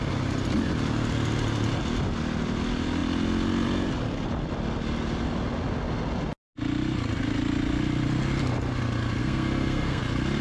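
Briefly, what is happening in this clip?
450 four-stroke single-cylinder dirt bike engine running under way on trails, its pitch rising and falling as the rider works the throttle and gears.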